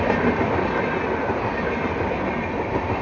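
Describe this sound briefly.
An electric-locomotive-hauled passenger train passing close at speed: its wheels rumble and clack over the rail joints.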